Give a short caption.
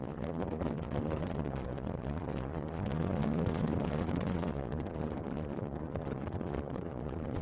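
Wind buffeting the microphone over the steady running and road noise of a moving vehicle. It is a loud, constant rumble that wavers in strength.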